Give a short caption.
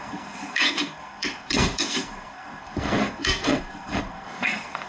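Screwdriver and hands working on a compressor motor's housing: scattered clicks, taps and short scrapes of tool on metal and plastic.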